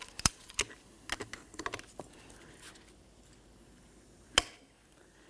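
Light metallic clicks and taps as locking pliers are handled and set onto the top of a shock absorber's piston rod, then one sharp snap near the end as the pliers lock onto the rod.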